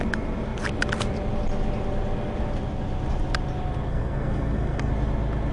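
Mercedes-Benz Citaro G C2 articulated bus's rear-mounted diesel engine idling steadily while the bus stands at a stop, with a few sharp clicks and ticks over the engine.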